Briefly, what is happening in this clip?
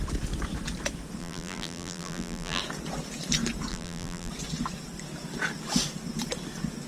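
Footsteps squelching and sloshing through soft mud and shallow water among mangrove roots, with many small scattered clicks and crackles.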